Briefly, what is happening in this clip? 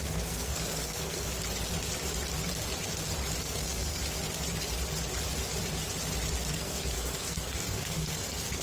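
Small waterfall splashing steadily as two thin streams of water fall onto wet rocks.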